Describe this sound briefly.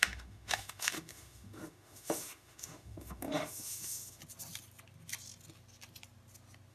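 A sheet of paper being folded and creased by hand into an origami popper: irregular rustling and sharp crackles as the paper is bent and pressed flat.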